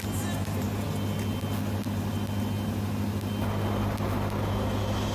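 Cessna 152's four-cylinder Lycoming O-235 engine and propeller droning steadily in cruise flight. About three and a half seconds in, the sound shifts to a fuller, hissier cabin drone with more air noise.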